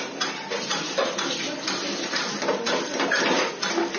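A spatula scraping and tapping irregularly against a frying pan, working at the edges of an egg omelette, over a steady sizzle of the omelette frying.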